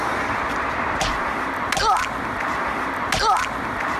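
Mock martial-arts strikes: a sharp smack about a second in, then two more, each of the last two followed at once by a short shout. A steady background noise runs underneath.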